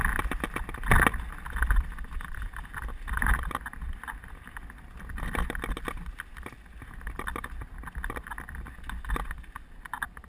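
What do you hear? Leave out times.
Mountain bike descending a rough dirt trail at speed: tyres rumbling over dirt and stones, and the bike rattling with frequent sharp knocks, with wind on the microphone.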